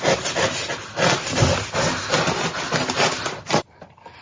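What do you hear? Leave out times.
A knife blade slicing along a cardboard box seam, with the scratchy rasp and rubbing of cardboard being cut and handled. It comes in several stretches that start and stop abruptly.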